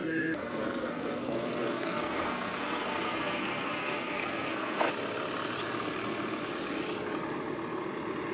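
Boat's outboard motor running steadily under a haze of wind and water noise, with a single short knock about five seconds in.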